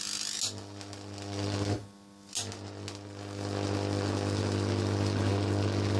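A 40 kV AC arc drawn from two series-connected potential transformers, buzzing loudly at mains frequency with a crackling hiss. It goes out about one and a half seconds in, re-strikes with a sharp snap, and builds to a steady loud buzz as it is drawn out to about 40 cm. It stops abruptly near the end.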